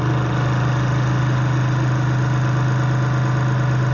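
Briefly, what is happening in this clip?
NutriChef countertop vacuum sealer's pump motor running with a loud, steady hum as it draws air out of a bag on its normal, moist setting.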